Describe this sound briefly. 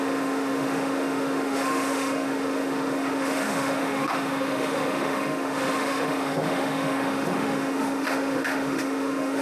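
Roperwerk Webo Turn WT400 CNC lathe running with a steady mechanical hum.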